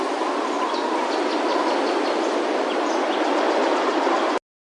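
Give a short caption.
Outro of a produced beat: a steady hiss-like ambient noise layer with a faint held tone and a few faint high chirps.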